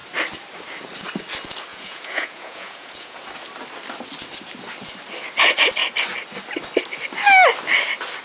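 Small puppy giving a short, high yip that falls sharply in pitch about three-quarters of the way through, among soft scuffling noises.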